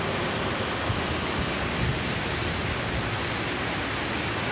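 Heavy rain pouring steadily, an even hiss, with the low rumble of a 205-series KRL Commuterline electric train starting to move off beneath it.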